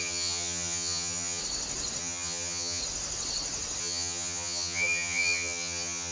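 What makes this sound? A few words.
bird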